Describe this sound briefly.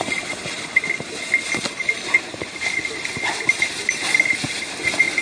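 Footsteps of a person walking over a grassy, rocky slope: irregular soft steps and grass brushing against the legs.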